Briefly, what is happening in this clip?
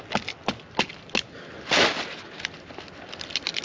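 Wood being processed with a knife batoned by a wooden stick: many sharp wooden knocks at an uneven pace, with a few longer noisy sounds between them.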